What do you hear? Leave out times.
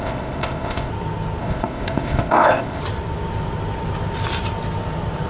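A foil packet of bath bomb crumbles being handled and opened.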